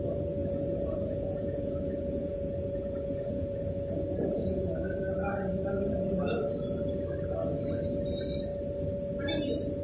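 Paper log saw cutting machine running: a steady hum with a constant high-pitched tone over a low rumble.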